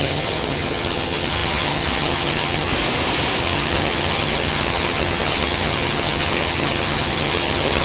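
Steady rush of water pouring down an artificial rock waterfall into the exhibit pool.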